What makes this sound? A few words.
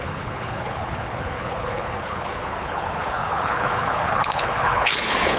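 door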